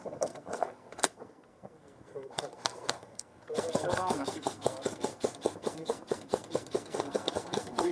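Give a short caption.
Airsoft electric guns firing.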